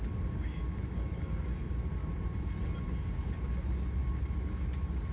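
Steady low rumble inside an airliner's cabin, with a faint steady hum above it.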